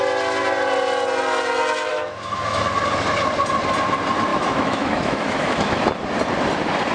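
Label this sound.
freight train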